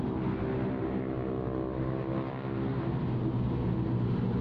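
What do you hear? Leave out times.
Road traffic: the steady hum of car and motorcycle engines passing on a busy city boulevard.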